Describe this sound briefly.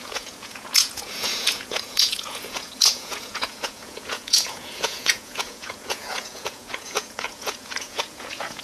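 Close-miked eating: chewing and crunching mouthfuls of vegetable bibimbap, with many small mouth clicks and sharp spikes.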